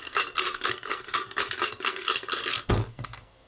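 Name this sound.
dice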